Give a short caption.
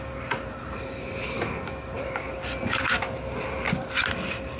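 Paring knife cutting and prying at a plastic blister pack on a cardboard backing: scattered clicks, scrapes and plastic crackles.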